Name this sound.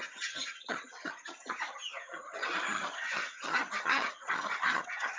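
duck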